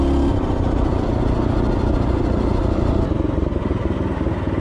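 Tillotson 212E single-cylinder engine on a Mega Moto 212 minibike, running at a steady speed, then dropping to a lower, uneven run about half a second in as the bike slows to a crawl.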